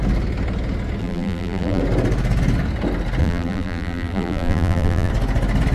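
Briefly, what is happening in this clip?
Eicher 380 tractor's diesel engine running while its hydraulic tipping trolley dumps a load of soil.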